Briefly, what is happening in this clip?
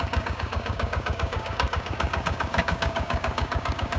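Hinota HG 155 DI single-cylinder diesel engine on a two-wheel walking tractor, running with an even, rapid beat as it pulls a plough through dry soil.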